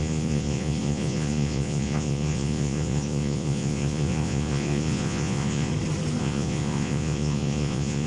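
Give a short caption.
Chicken pieces deep-frying in a wok of hot oil, a steady bubbling sizzle over a steady low hum, with a sharp metal clink or two from the skimmer against the wok.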